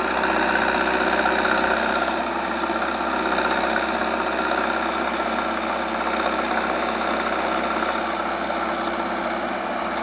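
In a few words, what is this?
excavator engine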